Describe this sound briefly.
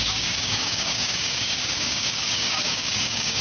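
Outdoor background ambience: a steady noise bed with faint bird chirps and distant voices.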